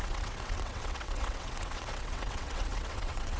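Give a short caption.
Boeing 757-200's twin jet engines at takeoff thrust heard from afar: a steady, crackling low rumble as the airliner lifts off and climbs away.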